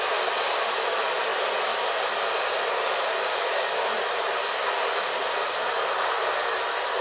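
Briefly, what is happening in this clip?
Handheld hair dryer running steadily, an even rush of blown air that neither stops nor changes speed.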